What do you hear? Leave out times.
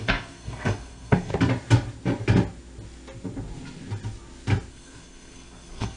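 Dishes, pots and cutlery clinking and knocking in a series of irregular short strikes.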